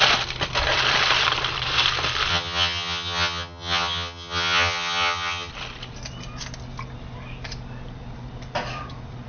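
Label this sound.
aluminum foil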